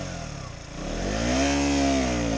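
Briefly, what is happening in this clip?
KTM Duke 125's 125cc liquid-cooled single-cylinder engine accelerating hard at full throttle. The revs climb and drop back several times as it shifts up through the lower gears. After a short gap the engine pulls steadily in a higher gear, its pitch rising slowly with a couple of brief dips at the shifts.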